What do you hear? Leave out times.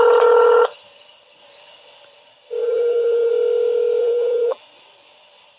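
Telephone line tones as a dropped call is redialled.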